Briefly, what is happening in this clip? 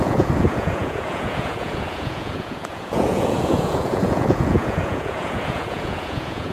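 Surf washing on a sandy beach, with wind buffeting the microphone in gusts.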